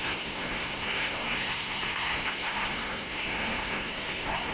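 Compressed-air blow gun blasting air into a drum-brake hub: a loud, steady hiss as the brake is blown clean.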